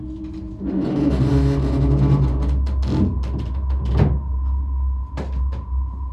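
A heavy wooden box dragged scraping across a floor, starting about half a second in, followed by a few knocks and one louder thump past the middle. A low rumble and a faint steady high tone run underneath.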